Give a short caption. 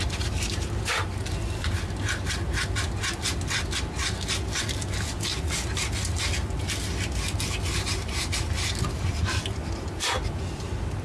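Hand scraping and rubbing strokes on a carved wooden duck decoy, irregular and fine-grained, with a few sharp knocks of the piece or tool along the way, over a steady low hum.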